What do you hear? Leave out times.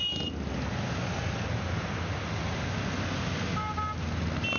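A stream of motorcycles passing close by, their engines running steadily.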